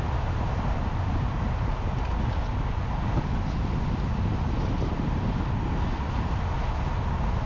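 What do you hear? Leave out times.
Steady low rumble of a car driving slowly along a narrow tarmac lane, tyre and engine noise with a faint steady whine over it.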